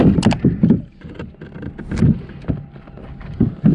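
Irregular thuds and knocks on a plastic fishing kayak as a freshly caught ray is handled aboard: a quick run of hits in the first second, one more about halfway, and two close together near the end.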